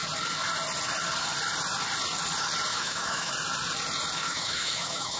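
Sawmill band saw running with its blade cutting lengthwise through a timber slab: a steady, high noise of blade through wood, with a faint steady whine under it.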